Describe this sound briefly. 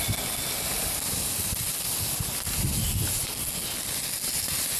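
Wood campfire burning with small crackles, and sausages sizzling on the grill grate with a steady hiss.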